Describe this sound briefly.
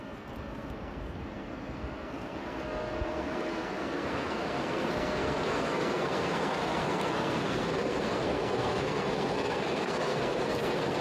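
A freight train hauled by a Siemens electric locomotive passing on the rails.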